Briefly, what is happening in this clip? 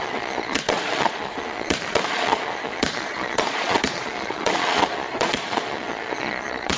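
Total FX 'Celestial Magic' firework cake firing a continuous barrage.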